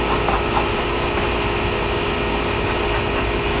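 Steady background hum and hiss with a faint steady tone, the sound of a running fan or air-conditioning unit; no distinct mixing scrapes stand out above it.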